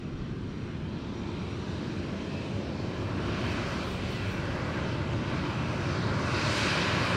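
Jet airliner's engines growing steadily louder as the plane approaches, a rushing hiss that builds over the whole stretch.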